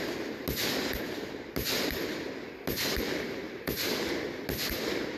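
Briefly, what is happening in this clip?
A 36-shot consumer fireworks cake firing shot after shot.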